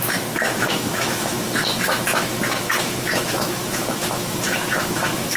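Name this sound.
dog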